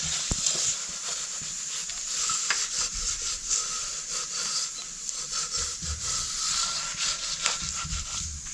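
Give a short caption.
Food frying and sizzling in a pan as it is stirred, with a steady hiss and scattered clicks and scrapes of the spoon against the pan.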